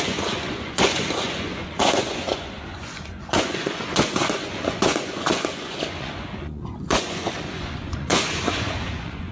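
Rifle gunfire: about a dozen sharp shots at irregular spacing, sometimes two close together, with a pause of more than a second between clusters, each shot trailing a short echo.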